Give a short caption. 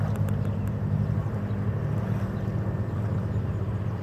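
Marine engines running in a steady low drone.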